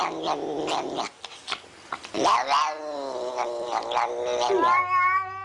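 Domestic cat yowling in repeated drawn-out cries while being brushed. About four and a half seconds in, a different long-haired cat starts one long, steady meow over a low hum.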